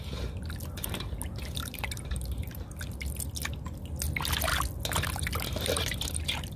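A hand stirring and scooping small dough balls in a bowl of water: irregular wet splashing and dripping, with many small clicks as the balls knock together.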